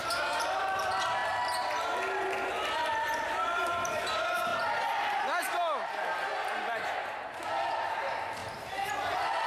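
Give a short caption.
Basketball game in a gym: the ball dribbling on the hardwood court under steady, overlapping crowd voices that echo in the large hall.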